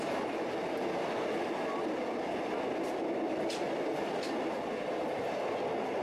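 Steam-hauled passenger train carriage running along the track: a steady, loud rumble of wheels on rails, with three faint clicks near the middle.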